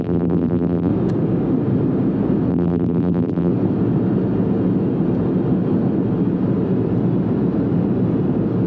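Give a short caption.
Steady rushing cabin noise of a Boeing 747-400 descending to land, its four GE CF6-80C2 turbofan engines and the airflow over the fuselage heard from inside the cabin.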